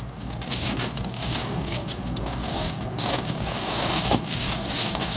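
Aluminium foil crinkling and crackling as a hand pulls it back off a platter, in a steady irregular run of crackles.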